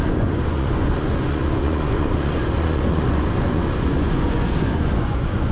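Motorcycle on the move: a steady rush of wind over the microphone with the motorcycle's engine running underneath.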